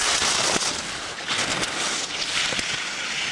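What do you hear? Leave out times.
Slalom skis carving and scraping across hard snow: a hiss that swells with each turn, broken by sharp knocks as slalom gate poles are struck.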